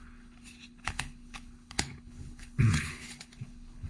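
Yu-Gi-Oh! trading cards being flicked through by hand and laid down: light, scattered clicks and slaps of card stock, with a louder rustle about three seconds in as the cards are set down and a foil booster pack is picked up.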